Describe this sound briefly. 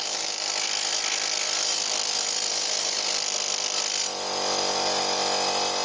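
Handheld power tool working on the steel boiler plate to take off flaky surface rust.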